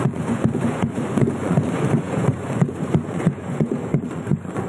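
Assembly members applauding by thumping their desks: an irregular run of sharp knocks, about three or four a second, over a dense noisy wash. It dies away near the end.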